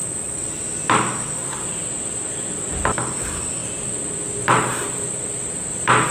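Kitchen knife cutting through a rolled dough log and knocking on a wooden cutting board: four sharp chops spaced a second or two apart, the second one lighter.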